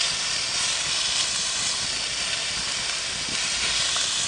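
Cut-up steak sizzling in a pan over a campfire: a steady hiss with a few faint crackles.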